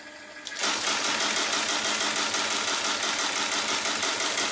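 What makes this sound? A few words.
teletype tape punch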